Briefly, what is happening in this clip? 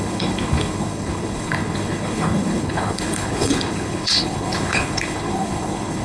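A metal spoon and fork clinking now and then against a ceramic soup bowl while scooping soup: a handful of short, scattered clinks.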